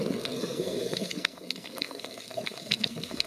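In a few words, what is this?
scuba bubbles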